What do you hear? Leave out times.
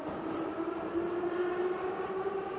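Metro train accelerating.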